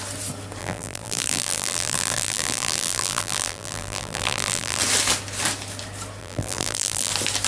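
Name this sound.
wrapping paper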